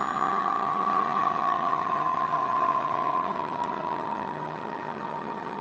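A fire engine's Federal EQ2B electromechanical siren winding down: a loud, sustained two-note tone that slowly falls in pitch and fades as the truck pulls away.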